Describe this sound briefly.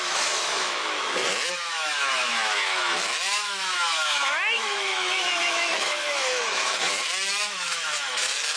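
Two-stroke dirt bike engine revved hard over and over, its pitch climbing and dropping back with each burst of throttle as the bike is worked up over rocks and roots.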